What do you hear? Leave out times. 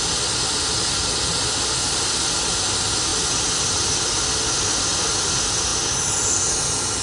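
Hot air rework station blowing a steady hiss of air over a motherboard, heating the solder on the pad to reflow a replacement MOSFET.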